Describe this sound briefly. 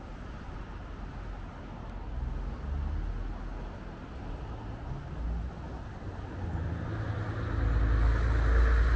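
Road traffic on a city street.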